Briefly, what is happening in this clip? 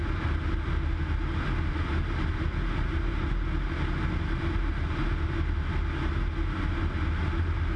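Single-engine high-wing light airplane in flight: its piston engine and propeller drone steadily under heavy wind buffeting on a camera mounted outside the aircraft.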